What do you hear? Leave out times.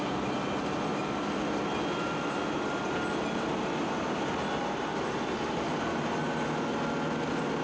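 Cummins ISC Euro 3 diesel engine of a Dennis Dart SLF bus, heard from inside at the rear, working hard as the bus accelerates.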